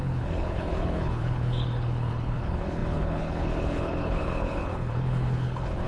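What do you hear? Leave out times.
Honda CG 125's single-cylinder four-stroke engine running while the bike is ridden, heard from the saddle over a rush of road and wind noise.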